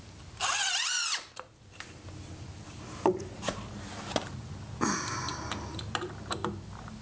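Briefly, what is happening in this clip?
Cordless drill driving screws into 2x4 wood in two short runs, its motor whine rising and falling with the trigger.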